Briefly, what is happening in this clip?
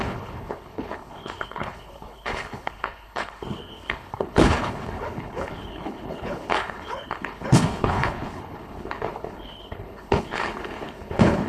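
Fireworks going off all around in an irregular barrage of sharp bangs, some near and loud, others distant and fainter, each with an echoing tail.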